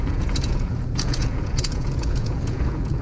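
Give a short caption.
Mountain bike ridden fast down a dry dirt trail: wind buffeting the action camera's microphone as a steady low rumble, over tyres rolling on dirt, with frequent sharp clicks and rattles from the bike and loose stones.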